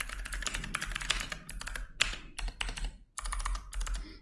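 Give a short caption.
Continuous fast typing on a mechanical keyboard with clicky switches, in a 3D-printed plastic case mounted on TPU gaskets: a crisp click on each keystroke over a case sound that is deep, with no ping or reverb. The typing pauses briefly a few times.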